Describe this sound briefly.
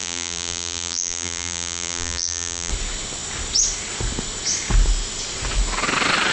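Nature ambience track: many short, rising bird chirps over a steady high-pitched whine.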